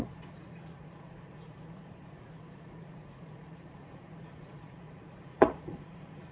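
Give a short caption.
Ceramic plate and bowl set down on a wooden table.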